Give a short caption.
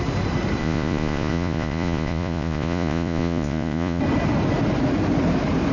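Stadler Citylink tram-train pulling past close by: a steady rumble of wheels and running gear on the track.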